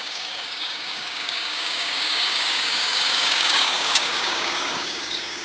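A small hatchback car drives over the level crossing and passes close by. Its tyres and engine swell to a peak about three and a half seconds in, with a single sharp click just after the peak, then fade as it moves away.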